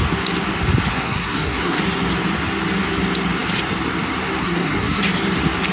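Pages of a small hardback book being turned and handled, giving a few soft paper rustles and flicks, over a steady low background hum.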